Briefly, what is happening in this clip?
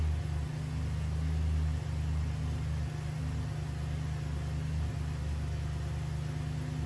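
2012 BMW E92 M3's S65 4.0-litre V8 idling steadily with the bonnet open, the cold engine warming up after being started for the first time in six months.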